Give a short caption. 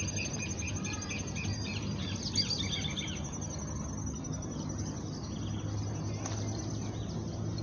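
Outdoor bird calls.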